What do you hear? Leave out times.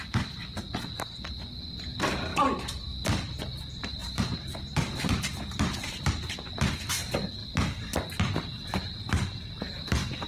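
Basketball dribbled on a concrete court.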